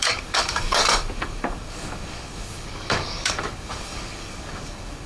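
Sherwood cassette deck's mechanism and front buttons clicking and clacking as they are worked by hand with a cassette in the tape well: a quick run of sharp clicks, then two more about three seconds in.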